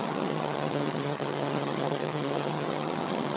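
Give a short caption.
Steady low machine hum under an even rushing noise, holding level and unchanged throughout.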